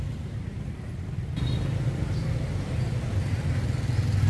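Steady low rumble of street traffic, growing a little fuller and louder after about a second and a half.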